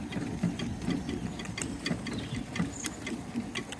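Shetland pony pulling a carriage over grass: harness and carriage rattling, with a run of sharp clicks over a low rumble.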